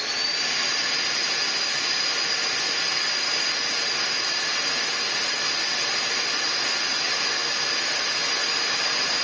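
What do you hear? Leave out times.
Wet-and-dry vacuum cleaner sucking residual powder off 3D-printed parts through a hose on a robot-held nozzle. The motor starts with a rising whine, runs steadily with a high whine over a hiss.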